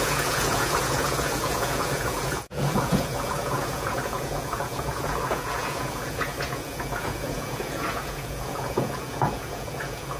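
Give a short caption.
Water poured from an electric kettle into a large pot of rice and curry, a loud gushing splash that slowly eases off.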